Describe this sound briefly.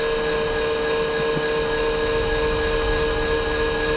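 A 12-volt gear-driven linear actuator runs as it raises a sliding chicken-coop door, giving a steady, even electric motor whine.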